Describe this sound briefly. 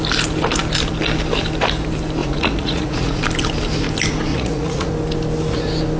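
Close-up eating sounds: crunching bites and chewing of fried chicken tenders and fries dipped in ranch, over a steady low hum.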